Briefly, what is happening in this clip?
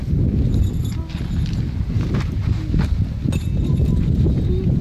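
A small hand pick chipping at a packed-earth cave wall: irregular knocks and scrapes as dirt is loosened, over a steady low rumble.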